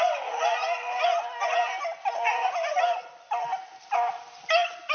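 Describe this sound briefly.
Rabbit hounds baying.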